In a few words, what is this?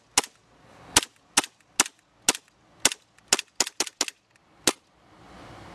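airsoft gun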